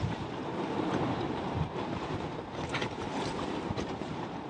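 Steady rush of strong wind and choppy sea water, with a couple of brief knocks about three and four seconds in.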